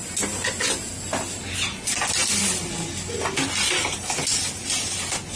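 Irregular clicks, taps and clatter of a screwdriver and an air-conditioner inverter board being handled on a hard workbench, over a steady low hum.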